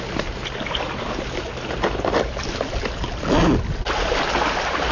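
Seawater washing against shoreline rocks, with a low wind rumble on the microphone. A few small clicks and a short rustle about three and a half seconds in come from tackle being handled.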